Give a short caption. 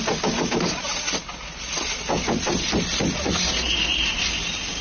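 Oxy-fuel gas cutting torch burning through rusted steel truck-body panels: a steady hiss from the gas jet with rapid crackling and spitting as the metal is cut.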